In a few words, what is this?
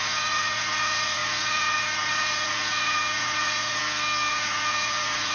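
rotary tool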